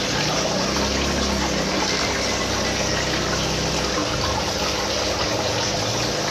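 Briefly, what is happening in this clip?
Submersible aquarium pump running with a steady hum, its outflow splashing and trickling into the tank water.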